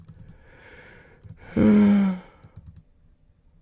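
A man sighs once: a faint breath drawn in, then a short voiced sigh out about two seconds in.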